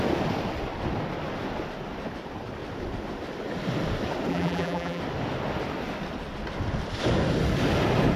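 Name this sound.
ocean waves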